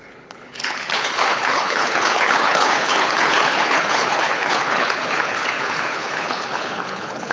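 Audience applauding: the clapping swells in about half a second in, holds steady, then slowly dies away near the end.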